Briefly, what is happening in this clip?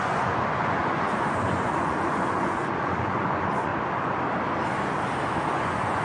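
Freeway traffic: a continuous rush of tyres and engines from passing cars.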